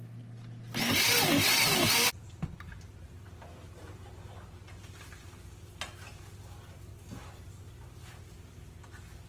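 Countertop blender running for about a second and a half as it purées tomato, onion, salt and water, then switching off abruptly.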